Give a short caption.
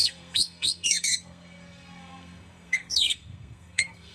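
Oriental magpie-robin (kacer) singing.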